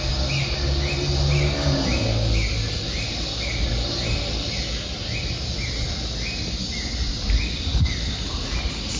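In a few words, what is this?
outdoor ambience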